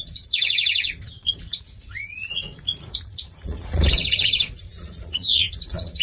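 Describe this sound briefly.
Goldfinches chirping while the nestlings are fed at the nest.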